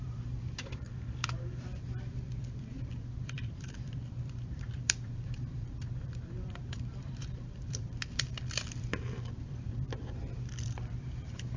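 Plastic prying tool scraping and clicking around the edge of an LG Optimus L90 phone as the heated screen assembly is pried off the frame. The clicks and scrapes are small and irregular, with a sharper snap about five seconds in and a few more near the end, over a steady low hum.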